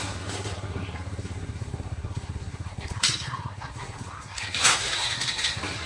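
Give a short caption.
Motor scooter engines running close by.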